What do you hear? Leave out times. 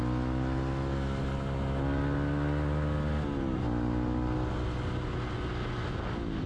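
Motorcycle engine heard from the rider's seat.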